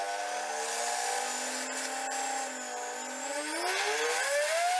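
A JB-VSM-50 router table's 1.5 kW spindle motor runs with a steady whine. From about three and a half seconds in, the pitch climbs smoothly as the speed dial is turned up towards its top speed (up to 24,000 rpm).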